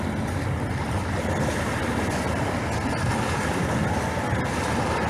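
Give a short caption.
Small, gentle sea waves breaking and washing onto a pebble beach, a steady wash with no separate crashes.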